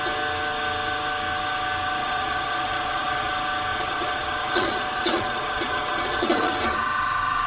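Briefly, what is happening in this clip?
Hydraulic press running with a steady whine of several fixed tones as it slowly squeezes a tooth between steel cones.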